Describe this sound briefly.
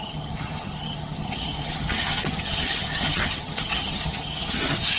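Handling noise inside a ground blind as a bowhunter shifts and lowers his hands to his compound bow.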